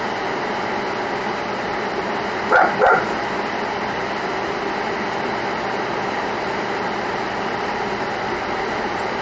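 A dog, a German shepherd, barks twice in quick succession about two and a half seconds in, over a steady background hum.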